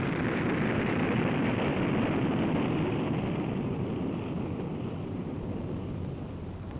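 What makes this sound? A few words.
jet engine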